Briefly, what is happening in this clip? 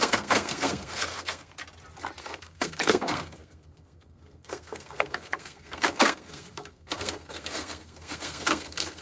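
Rusted sheet-metal body panels of a 1965 VW Beetle being pulled and broken off by hand: irregular crackling, crunching and scraping, with scattered clicks from flakes of rust falling.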